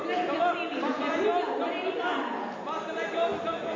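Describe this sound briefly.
Several people's voices talking and calling out over one another in a gym hall, with no single clear speaker.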